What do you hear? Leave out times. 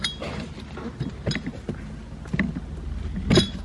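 Metal hand tools and car parts being handled.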